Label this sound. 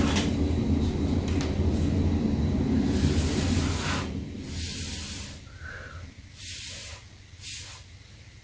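paper towel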